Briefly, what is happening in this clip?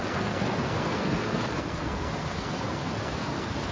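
Mountain river rushing steadily over rocks and rapids. The hiss of the water shifts abruptly in brightness a few times.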